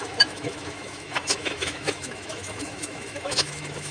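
Kitchen scissors snipping boiled intestines into thin rings: faint, irregular sharp snips and clicks of the blades.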